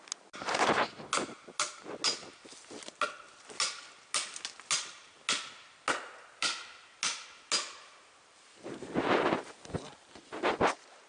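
A hand tool striking wood in a steady series of sharp blows, about two a second for some seven seconds, then a short scuffling rustle and one final, louder blow.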